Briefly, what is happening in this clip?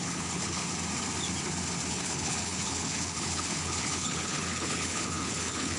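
Combine harvester running steadily as it cuts standing wheat: a loud, even engine and machinery drone with a faint steady higher tone over it.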